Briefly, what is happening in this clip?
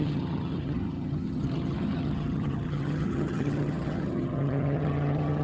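Grass racing kart's engine heard from on board at racing speed, its note rising and falling over and over as the throttle is opened and eased through the bends.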